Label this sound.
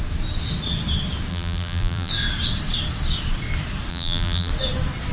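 bird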